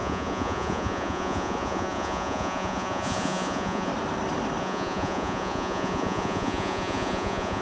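Class 43 HST power car's diesel engine running steadily, with a brief hiss of air about three seconds in, after which a steady hum joins the engine sound.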